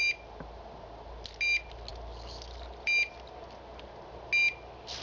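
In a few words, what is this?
signal locator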